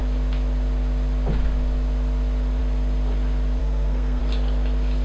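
Steady low electrical mains hum. Over it, one soft knock about one and a half seconds in and faint small clicks near the end as the metal parts of a Smith & Wesson M&P tactical pen are handled and screwed back together.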